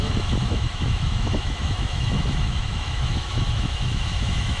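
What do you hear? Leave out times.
Wind buffeting the microphone of a moving bicycle ride: a loud, continuous low rush that swells and dips unevenly throughout.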